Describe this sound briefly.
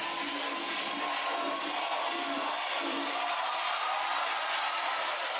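Tribal house DJ set in a breakdown.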